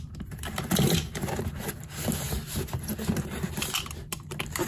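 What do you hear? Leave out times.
Box cutter slicing through packing tape on a cardboard mailing box, with tape tearing and cardboard flaps scraping and rustling in irregular strokes.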